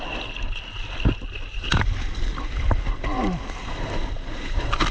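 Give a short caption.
Sea water sloshing and splashing against a bodyboard and the camera mounted on it.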